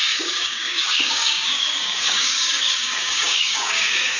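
Milk squirting and splashing into a pail as a cow is hand-milked, a steady hissing stream.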